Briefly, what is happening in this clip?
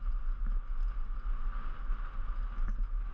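Downhill mountain bike ridden fast over rough ground, heard from a helmet-mounted camera: heavy wind rumble on the microphone, the bike rattling, and frequent sharp knocks as the tyres hit rocks and bumps.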